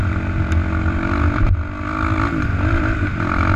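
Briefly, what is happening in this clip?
Motocross engine revving up and down as it is ridden hard over a dirt track, with a heavy low rumble of wind on the mounted camera.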